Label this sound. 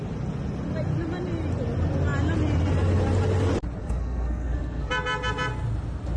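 tricycle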